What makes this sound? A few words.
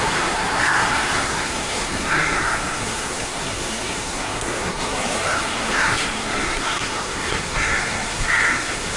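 crow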